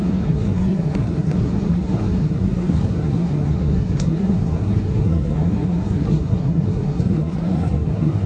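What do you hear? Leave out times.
Steady cabin drone of an Airbus A320-214 on the ground before takeoff, heard from a window seat: its CFM56 engines run at low taxi power and the cabin air system hums, with an even low hum and a few steady tones.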